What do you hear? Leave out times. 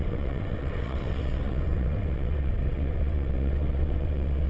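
Car driving along a city street, heard from inside the cabin: a steady low rumble of engine and road noise.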